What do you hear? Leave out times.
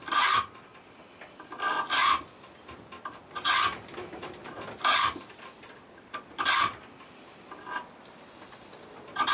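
Hand file rasping across the spine of a steel knife blank held in a bench vise, cutting small grip notches.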